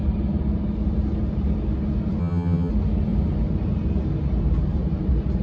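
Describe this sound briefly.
Diesel engines of heavy silage-harvest machinery running steadily under load.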